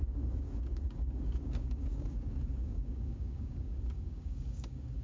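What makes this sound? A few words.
pickup truck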